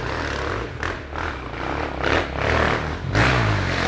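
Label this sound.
dirt bike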